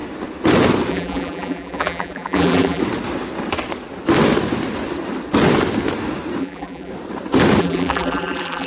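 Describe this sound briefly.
A 1.2-inch 36-shot firework cake firing.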